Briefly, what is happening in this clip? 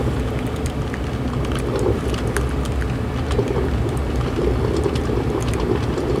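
Black & Decker DCM6 single-cup drip coffee maker brewing: its 800-watt heater boils the water with a steady gurgling hiss while hot water runs and splashes from the brew basket, with no filter in it, into the mug.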